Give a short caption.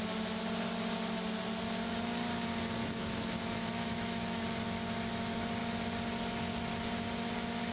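Quadcopter's motors and propellers running with a steady whine, picked up by the camera on the drone itself.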